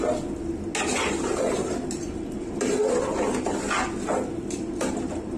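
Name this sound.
spoon in pot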